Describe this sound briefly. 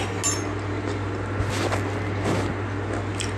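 A metal spoon clinks and scrapes against a ceramic plate a few times.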